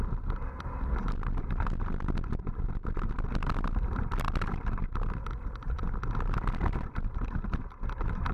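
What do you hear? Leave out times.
Mountain bike ridden over a rough dirt singletrack, heard from a camera riding along with it: a constant low rumble of wind and ground on the microphone, with dense rattling and knocking of the bike and camera mount over the bumps.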